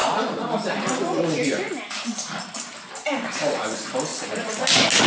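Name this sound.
dog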